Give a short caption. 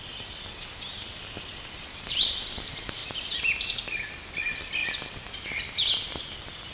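Songbirds chirping: many short, high chirps and twittering calls, some falling in pitch, quiet and scattered throughout.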